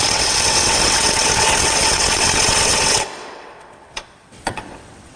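Electric impact wrench hammering on a 17 mm lower ball-joint castle nut for about three seconds, then stopping, followed by a few light clicks. The nut does not break free: the electric impact lacks the torque, and air tools are needed.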